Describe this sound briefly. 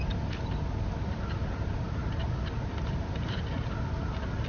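Handheld Canon SX70 HS superzoom camera's own operating noise picked up by its built-in microphone: scattered faint clicks and ticks from the lens mechanism over a steady low handling rumble and a faint hum.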